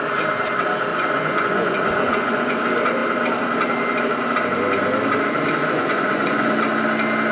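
Radio-controlled scale model trucks running, with a steady engine-like drone. A lower steady tone joins about six and a half seconds in.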